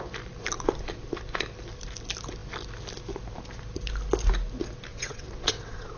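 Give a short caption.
Close-miked chewing of a mouthful of crispy fried soya drumstick: dense crunching and crackling of the fried coating.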